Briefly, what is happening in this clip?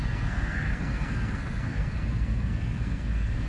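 Steady low rumble of road traffic, broken by about six short hissing swishes spread through the stretch.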